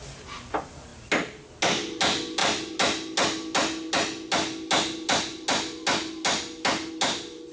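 Hammer blows on metal at the strut-top camber plate of a Fox Body Mustang: two single knocks, then a steady run of strikes about three a second for some five seconds, each leaving a metallic ring.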